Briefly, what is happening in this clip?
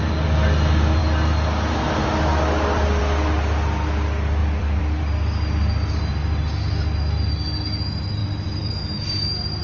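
Metrolink diesel commuter train passing close by.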